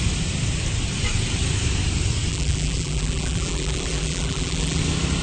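Steady road traffic: cars and motorcycles driving over a wet road, a continuous rumble of engines and tyres with an even hiss above it.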